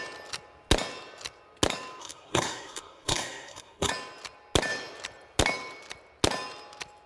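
Henry lever-action rifle in .45 Long Colt fired rapidly from the hip: nine shots, one a little under every second, each cycled by the lever, with a brief ringing after several of them. A few lighter clicks of the lever action come near the end.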